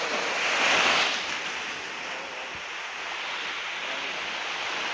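Surf washing onto a sandy beach: a wave surges up about a second in and falls away, then a steady wash of small waves.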